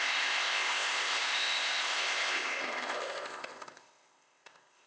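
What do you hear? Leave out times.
Electric hand mixer running steadily, its beaters whipping cream into mint frosting.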